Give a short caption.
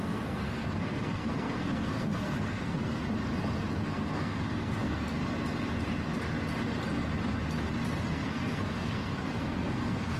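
Double-stack intermodal container cars rolling past: a steady, unbroken low noise of steel wheels running on the rails.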